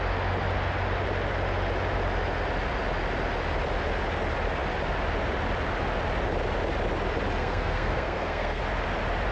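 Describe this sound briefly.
Cessna 152's four-cylinder Lycoming engine and propeller droning steadily in flight, heard in the cockpit.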